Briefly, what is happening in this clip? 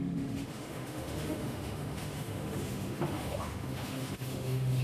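Water running steadily from a hose into a bucket.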